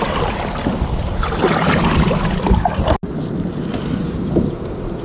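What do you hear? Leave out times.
Kayak paddle strokes through the water.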